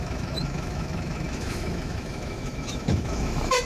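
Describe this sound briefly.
Steady engine and road rumble heard from inside a vehicle moving slowly through traffic.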